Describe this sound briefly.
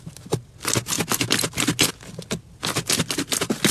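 Hands squeezing, poking and pressing slime, making dense wet crackling and popping.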